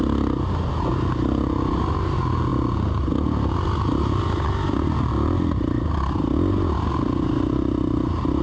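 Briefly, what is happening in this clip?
Sport ATV engine running at trail-riding speed, its revs rising and falling continually.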